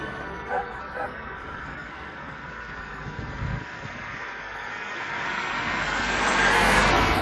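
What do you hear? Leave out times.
Cars driving past on a road, tyre and engine noise swelling and fading.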